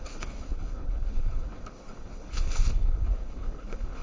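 Folded paper pages and a cardboard cover handled and slid together: a few short rustles and scrapes of paper on card, the strongest two to three seconds in, over a low steady rumble.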